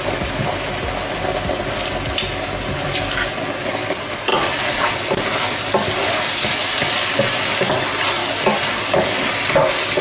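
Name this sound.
frying pan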